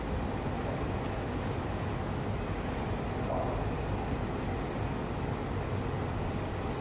S-Bahn-Station-leisesRauschen-DongCorona-Durchsage
Empty city train station, in the middle comes an announcement about Corona measures, signaled by a ding-dong.
covid-19, loudspeaker, quiet, station, subway